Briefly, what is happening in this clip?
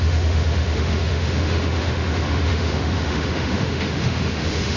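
GM-engined CFR class 65 diesel-electric locomotive pulling away with a passenger train.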